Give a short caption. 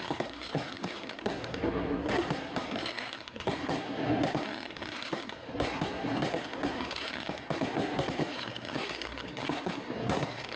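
Aerial fireworks display: a dense, continuous barrage of shell bursts.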